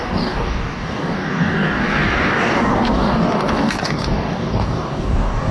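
Wind buffeting the microphone with a low rumble, swelling near the middle. About three and a half seconds in, a quick cluster of light clicks and rattles as lures and hooks are handled in a clear plastic tackle box.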